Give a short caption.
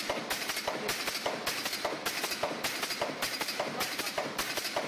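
24/6 office staple making machine running.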